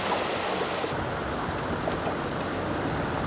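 Swift floodwater rushing and churning, an even hiss. About a second in, the sound turns duller and lower, with a small boat's outboard motor running on the flooded river.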